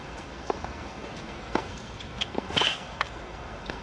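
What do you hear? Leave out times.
Tennis balls struck by rackets and bouncing on a hard court during play: a string of sharp pops and thuds.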